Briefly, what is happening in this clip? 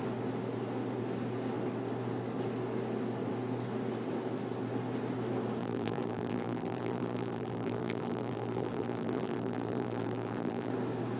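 Steady low hum of a saltwater aquarium's circulation pump, with a few faint ticks.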